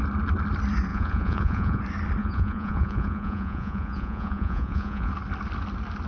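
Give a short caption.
A bike being ridden: a steady low rumble with continual small rattles and clicks.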